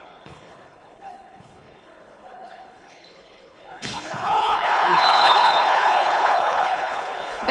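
Volleyball hall crowd. It is quiet for the first half, then a sharp hit about halfway through sets off loud, sustained crowd cheering and yelling during the rally, which carries on to the end.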